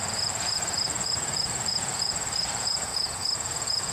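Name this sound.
insect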